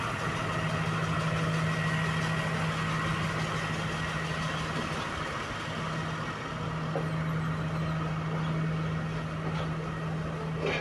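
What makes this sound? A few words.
diesel train engine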